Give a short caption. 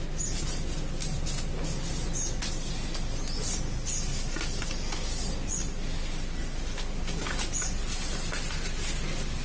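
A sheet of origami paper rustling and crinkling as it is folded and its creases pressed flat by hand: scattered soft crackles over a faint steady hum.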